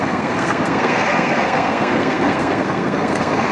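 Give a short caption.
UH-60J rescue helicopter flying low and hovering: steady rotor and turbine noise.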